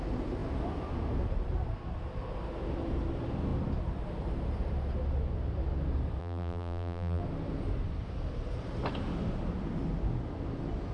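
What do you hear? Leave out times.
City street traffic heard from a camera mounted on the outside of a moving car: a steady low rumble of engines and tyres.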